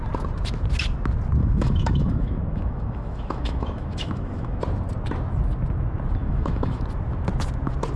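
Tennis play on a hard court: irregular sharp knocks and scuffs of ball hits, bounces and footsteps. Underneath runs a low rumble of wind on the microphone.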